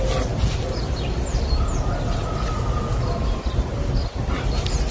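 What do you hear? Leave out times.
Small birds chirping in the background.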